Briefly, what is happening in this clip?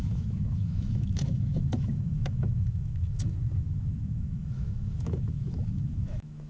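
Wind buffeting the action-camera microphone as a loud low rumble, with a few light clicks and knocks from handling at the kayak's side.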